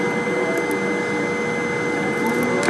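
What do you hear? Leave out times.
Scattered small clicks and taps as parts and tools are handled inside an opened iPhone 11, over a steady electrical hum.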